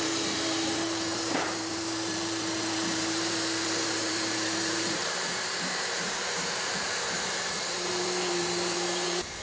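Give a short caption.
Boston Dynamics Handle robot's hydraulics and electric motors whirring: a steady whine over a hiss that shifts in pitch several times as it moves.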